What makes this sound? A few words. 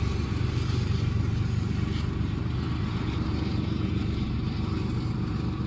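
vehicle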